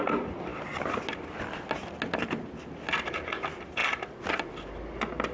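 Irregular light clicks and scrapes of a small metal hanger being wiggled down into the channel of a metal picture frame, its screw backed off so it will fit.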